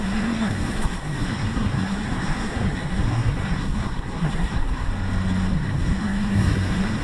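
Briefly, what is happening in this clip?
Kubota DC-70 Plus combine harvester running steadily as it cuts rice: its diesel engine and harvesting machinery make a loud, even, low hum.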